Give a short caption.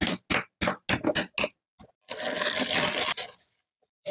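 A kitchen knife cutting on a wooden chopping board in quick sharp strokes, slicing tomato, with a couple of short scraping or rustling stretches between the runs.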